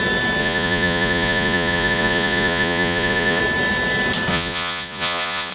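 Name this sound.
MIG welder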